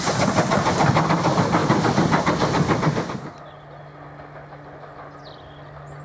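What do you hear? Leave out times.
GWR 6400-class pannier tank 6430 working an auto train close by: steam locomotive noise with hissing steam and rail clatter, growing louder as it passes.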